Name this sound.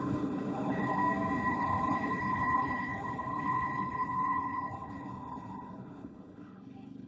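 train whistle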